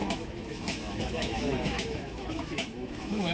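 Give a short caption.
A knife striking and scraping a small grouper on a wooden chopping block: irregular sharp knocks, a few close together, over background voices.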